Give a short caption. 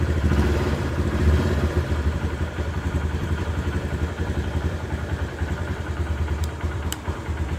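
Honda New Megapro 2012's single-cylinder engine idling steadily, freshly started on the electric starter.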